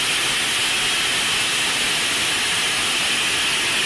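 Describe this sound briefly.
DAFON bridge saw's large diamond blade cutting through a granite slab, a steady grinding rush of blade on stone.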